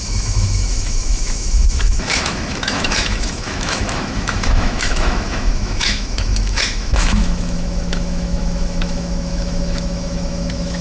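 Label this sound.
bamboo strips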